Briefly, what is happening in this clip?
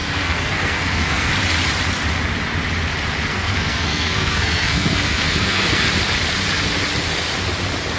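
A car driving through floodwater: a steady rush of water spraying off the tyres, mixed with wind buffeting the microphone, over a low steady hum.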